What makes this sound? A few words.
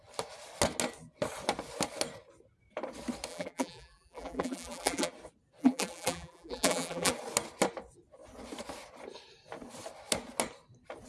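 drain camera rod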